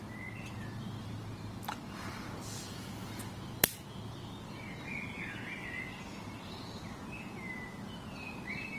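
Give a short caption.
Outdoor ambience with small birds chirping, broken by a few sharp single clicks.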